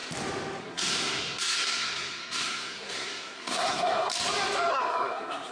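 Kendo exchange: sharp cracks and thuds of bamboo shinai strikes and bare feet stamping on a wooden floor, each echoing in the hall. From about three and a half seconds in, a long drawn-out kiai shout runs on for a couple of seconds.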